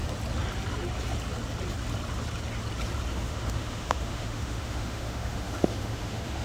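Steady rushing of flowing water, with two short clicks in the second half.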